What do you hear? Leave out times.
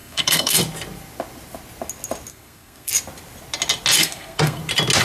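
Hand-held power ratchet running rocker-box bolts down into a 1961 Harley-Davidson XLCH Sportster cylinder head in short bursts, with small metal clicks of the socket and bolts between runs.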